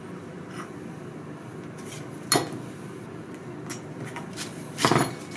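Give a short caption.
Steel ruler and hobby knife handled on a cutting mat while trimming suede: a few sharp knocks and short scrapes.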